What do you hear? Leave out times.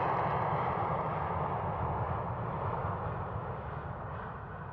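Embraer regional jet's turbofan engines spooling up.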